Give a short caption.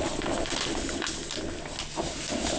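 Wet, soapy sponges squeezed by hand over and over, squelching and crackling as the cleaning liquid and suds run out.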